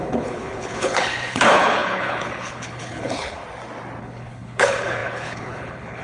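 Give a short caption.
Skateboards rolling on a smooth concrete floor, with about five loud clacks of boards popping and slapping down during flatground trick attempts, each ringing on in a large echoing room, and smaller clicks in between.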